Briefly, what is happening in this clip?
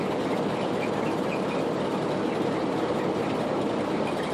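Combine's threshing and shaker mechanism running with a new shaker shaft fitted: belts, pulleys and the shaking sieves and straw rack clatter steadily.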